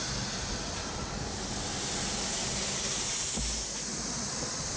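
Paint spray gun hissing steadily as primer is sprayed onto the hull, over the steady rush of ventilation fans. A thump about three and a half seconds in, after which the hiss drops slightly.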